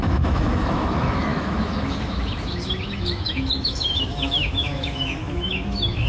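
Songbirds chirping in quick runs of short, falling notes, starting about halfway in, over a low steady outdoor rumble.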